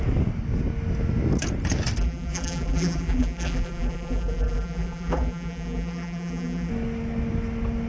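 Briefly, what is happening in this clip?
A tow truck's engine runs steadily with a constant hum.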